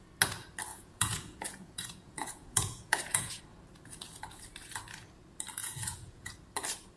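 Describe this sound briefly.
Steel spoon scraping and clinking against a stainless steel bowl while stirring a thick, sticky paste, in irregular strokes.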